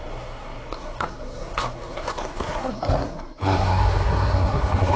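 A few light clicks over a low background hum, then an abrupt switch about three and a half seconds in to a loud Royal Enfield Himalayan single-cylinder motorcycle engine running with a steady low pulse.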